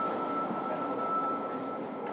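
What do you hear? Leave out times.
Running sound heard aboard a JR Kyushu 103 series motor car (MoHa 103-1510) travelling through a subway tunnel: a steady rumble of wheels and running gear.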